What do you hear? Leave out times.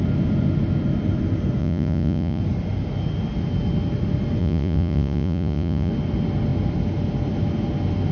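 Cabin noise of a jet airliner in flight: the steady low rumble of its turbofan engines and airflow heard from inside the cabin, with a faint steady high whine over it.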